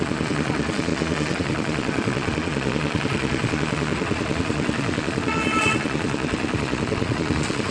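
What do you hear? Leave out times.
Steady engine running without a break, its level unchanged throughout.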